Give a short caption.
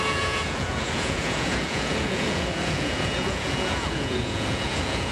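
Pulling-class farm tractor's diesel engine running hard under load, a loud, steady engine noise.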